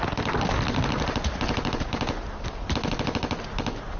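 Rapid automatic gunfire in long bursts, dropping off a little after two seconds and then starting up again.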